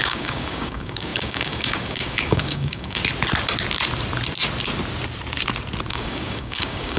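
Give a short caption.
Thin protective plastic film being picked and peeled off a handbag's metal clasp: irregular crinkling and small sharp clicks of fingernails on film and metal.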